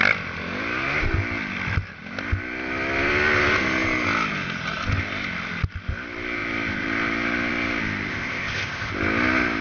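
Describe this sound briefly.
Honda CRF250R's single-cylinder four-stroke engine being ridden on a dirt motocross track, revving up and dropping back over and over as the rider works the throttle and shifts, with scattered knocks and clatter from the bike.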